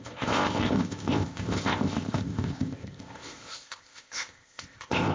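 Dried dung fuel chunks knocking and scraping against a metal stove and tin as they are loaded in: a run of light, uneven clunks, then a louder clatter about five seconds in.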